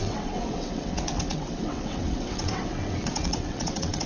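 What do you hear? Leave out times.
Logitech M100 mouse buttons clicking: a few scattered clicks.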